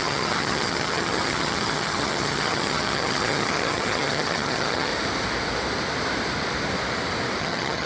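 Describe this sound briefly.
Water spilling in a sheet over the rim of a large stone fountain basin and splashing into the pool below: a steady rushing splash.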